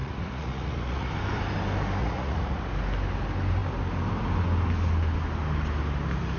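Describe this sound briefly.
Road traffic.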